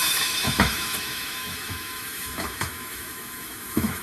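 A few soft knocks and bumps at a drum kit, with a sharper click near the end, as the child moves about on the stool and reaches down toward the hi-hat pedal; no drum is played.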